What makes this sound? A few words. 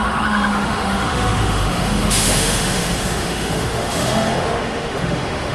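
siren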